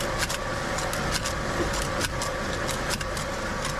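Shrink-sleeve labeling machine and its bottle conveyor running: a steady mechanical hum with a constant tone through it, and frequent irregular clicks and ticks from the moving parts.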